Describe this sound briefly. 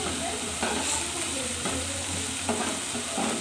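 Sliced onions and whole spices frying in mustard oil in a nonstick wok, sizzling steadily while a spatula stirs and scrapes them around the pan in frequent short strokes.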